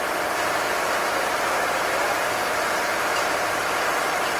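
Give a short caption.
Construction machinery engine idling steadily.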